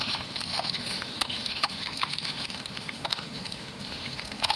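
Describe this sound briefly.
Chunks of dry multani mitti (fuller's earth) clay crunching and crumbling.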